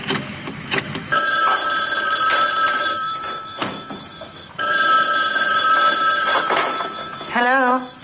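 A telephone bell ringing twice, each ring about two seconds long with a short pause between them. A few sharp clicks come just before the first ring.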